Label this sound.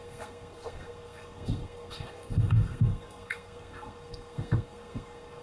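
thumps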